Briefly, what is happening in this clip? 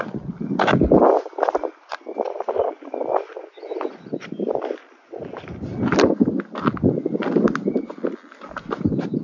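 Footsteps on a rocky dirt and gravel trail: an uneven run of crunches and scuffs.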